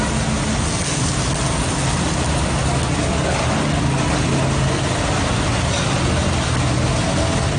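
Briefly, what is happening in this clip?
Steady low engine-like hum over a constant background noise, with a couple of faint clicks.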